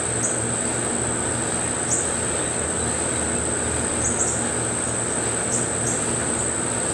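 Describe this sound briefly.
Steady high-pitched insect chorus, typical of crickets, holding one pitch without a break.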